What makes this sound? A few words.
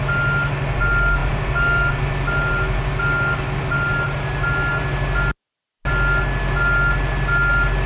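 reversing beeper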